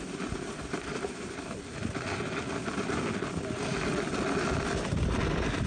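Skis or board scraping and hissing over packed snow on a downhill run, with wind buffeting the microphone; it grows louder near the end.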